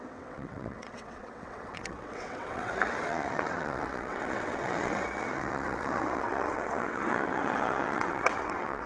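Wind and road noise on a bicycle-mounted camera, growing louder about two and a half seconds in as the rider picks up speed, with a car passing close by. A few sharp clicks and rattles come from the bike over the road surface.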